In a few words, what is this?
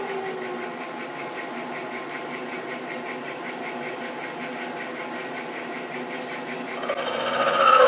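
milling machine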